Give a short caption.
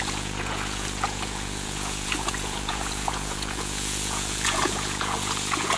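An engine runs steadily with a low, even drone.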